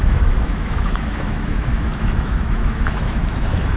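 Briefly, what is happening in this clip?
Wind rumbling on the microphone over choppy river water lapping at the shore, with a few faint clicks.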